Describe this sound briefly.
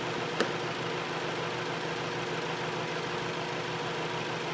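A 2011 Dodge Avenger's 2.4-litre four-cylinder engine idling steadily with its cylinder 3 ignition coil unplugged, so it runs with a cylinder 3 misfire.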